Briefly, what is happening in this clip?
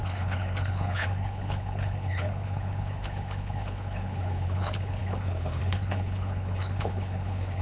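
Alstor 834 mini forwarder's 3-cylinder diesel engine running steadily while its crane works, with a steady higher whine over the engine drone. Scattered knocks and clunks come as birch logs are gripped and loaded.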